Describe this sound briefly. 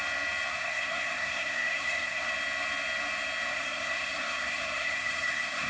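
Two electric linear actuators driving a plywood TV lift down, their motors and gearing giving a steady whine as they retract.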